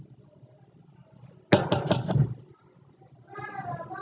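A sudden clattering knock with a few sharp clicks about two seconds in, then a short high-pitched wavering call near the end.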